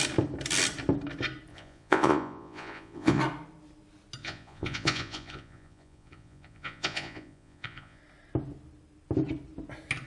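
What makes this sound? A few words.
heat gun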